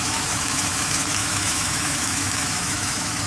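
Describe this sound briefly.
Beef slices and Chinese broccoli (kailan) sizzling steadily in a nonstick pan over high heat.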